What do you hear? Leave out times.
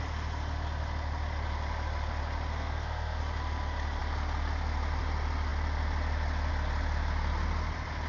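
Semi truck's diesel engine running steadily at low revs as the rig creeps forward under load: a loud, steady low drone with a thin steady whine above it.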